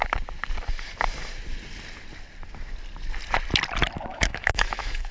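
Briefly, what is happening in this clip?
Surfer paddling prone on a surfboard: hands stroking through the sea and water sloshing and splashing close to a mouth-mounted GoPro, an irregular run of splashes over a steady low rumble.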